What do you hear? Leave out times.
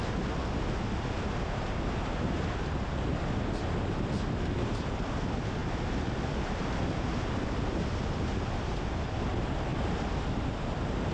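Steady road and wind noise of a Tesla Model Y Long Range driving at a constant pace: a loud, even rush of tyres and air with no engine note.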